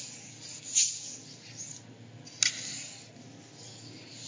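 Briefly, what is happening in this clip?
Several short bursts of hissing, rustling noise close to the microphone, over a faint steady hum.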